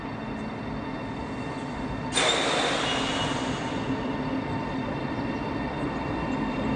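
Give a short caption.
PKP Intercity Pendolino electric train moving along the platform close by.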